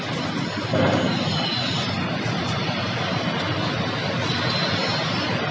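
Steady rumble of city traffic coming in through an open window high above the street, growing louder about a second in.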